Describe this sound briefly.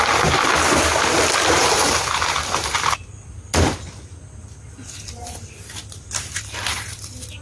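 Big leaves of a banana plant rustling as the plant is pulled down.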